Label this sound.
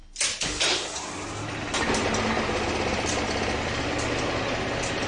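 lift machinery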